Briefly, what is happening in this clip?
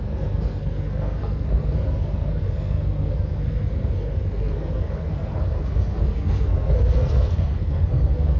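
Steady low rumble of an MTR C-train metro car running at speed, heard from inside the passenger car, with occasional faint knocks.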